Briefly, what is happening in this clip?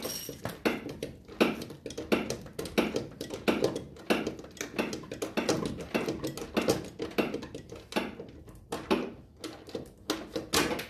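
Metal hand tools clicking and clinking against car suspension hardware during front strut work.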